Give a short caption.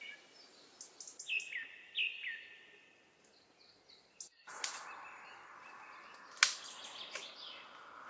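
Small forest birds chirping in short repeated phrases.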